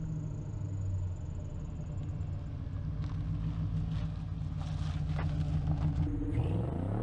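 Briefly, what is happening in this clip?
1967 Chevrolet C10 pickup's LS1 V8 running while driving.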